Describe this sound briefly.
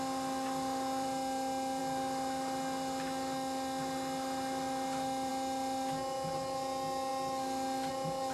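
1993 Mazak QT-15N CNC lathe running under power: a steady mechanical hum made of several held tones.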